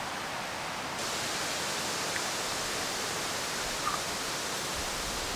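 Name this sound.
ambient noise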